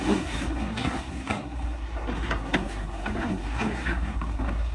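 Long-reach excavator working its bucket into the earthen bank: diesel engine and hydraulics running steadily under irregular knocks and scrapes of the bucket against soil and rock.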